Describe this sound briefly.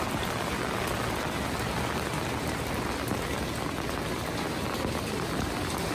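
Steady rain falling.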